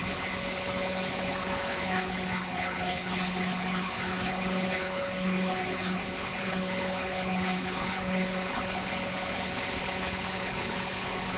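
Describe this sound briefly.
Electric pad sander switched on.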